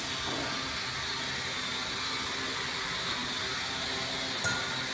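Steady hiss of workshop background noise, with one short sharp click about four and a half seconds in.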